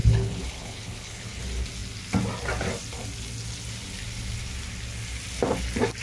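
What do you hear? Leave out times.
Onion-tomato masala sizzling as it is fried down in a pan, with a metal spatula scraping and knocking against the pan.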